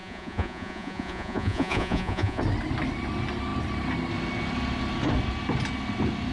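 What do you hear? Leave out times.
Dennis Elite 6 refuse trucks working wheelie bins: the engine running with a steady hum while the rear bin lift raises and tips the bins, the plastic bins knocking and clattering against the lift and hopper.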